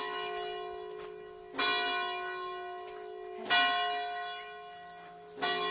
regular repetition of the hour bell
soundmap international: social ambiences/ listen to the people in & outdoor topographic field recordings
castello